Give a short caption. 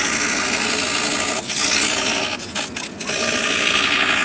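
Scroll saw blade cutting through thin plywood: a continuous rasping saw noise whose tone shifts as the wood is fed and turned along the letter outlines, dipping briefly a few times.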